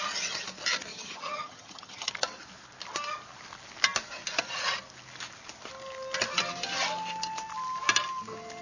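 Metal ladle stirring and scooping vegetables in a pot of boiling water: irregular clinks and scrapes of metal on the metal pot over the bubbling of the water.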